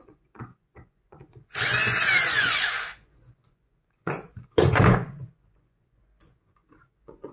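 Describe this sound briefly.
Cordless drill-driver backing out screws in three short bursts, the motor whine rising and falling in pitch with each one.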